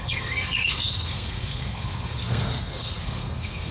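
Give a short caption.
Birds chirping in repeated bursts of quick, falling notes.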